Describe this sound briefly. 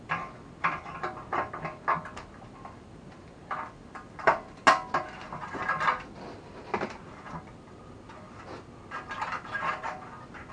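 Hand tools clinking and scraping against the steel pipe and fittings of an ATV exhaust, in irregular clusters of sharp metallic clicks with a brief ring.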